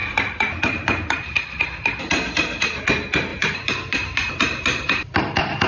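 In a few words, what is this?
mallet and chisel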